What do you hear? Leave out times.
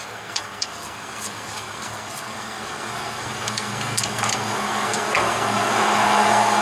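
Light metallic clicks and clinks in small clusters as a front brake caliper is fitted back over the pads and its bolts are started by hand.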